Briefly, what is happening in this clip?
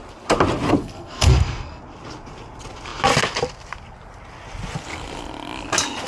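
Scattered knocks and thuds of junk and wood being handled and moved.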